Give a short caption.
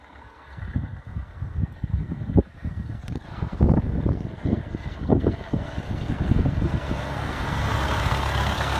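Vintage tractor engine running steadily at low speed as it drives over a bumpy gravel drive, with sharp clanks and knocks from the loaded front lift and pallet.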